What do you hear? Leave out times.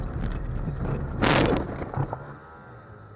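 Car engine and tyre noise heard from inside the car on a snowy road.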